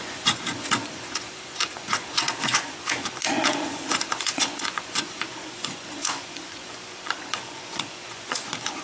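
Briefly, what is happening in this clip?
Light, irregular metallic clicks and ticks of a hook pick and tension wrench working the pins of an ISEO pin-tumbler euro cylinder during single-pin picking.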